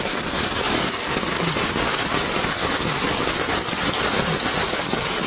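Heavy rain falling steadily onto floodwater, a dense, even hiss of drops striking the water's surface.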